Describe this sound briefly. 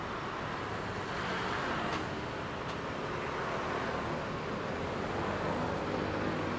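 Steady city street traffic, with engines and tyres running continuously.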